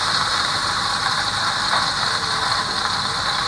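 Beef steak sizzling in fat in a nonstick frying pan, a steady fine crackle, as it finishes cooking through to well done.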